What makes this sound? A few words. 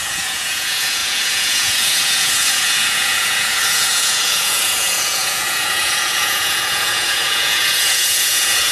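steam locomotive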